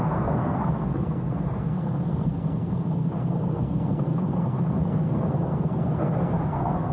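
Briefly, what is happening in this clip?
Volcanic eruption.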